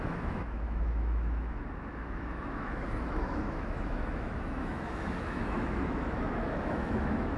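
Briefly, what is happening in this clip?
Road traffic: cars passing one after another, each rising and fading away, over a steady hum of street noise.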